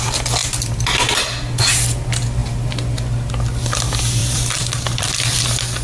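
A foil-lined powder sachet being crinkled and torn open by hand: irregular clusters of short crackles and rips.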